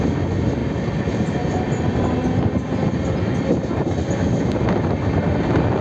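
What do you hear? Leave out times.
Steady rumble and clatter of a Mumbai suburban local train running at speed, heard from its open doorway, with a few sharp clicks of wheels over rail joints.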